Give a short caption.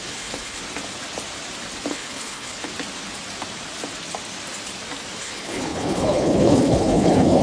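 Steady rain falling.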